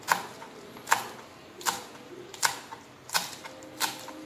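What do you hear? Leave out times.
Kitchen knife chopping leafy greens on a plastic cutting board.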